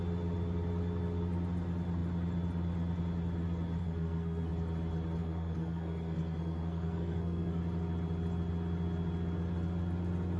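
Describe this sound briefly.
ATV engine running at a steady cruise along a paved road, a constant low drone that holds the same pitch throughout.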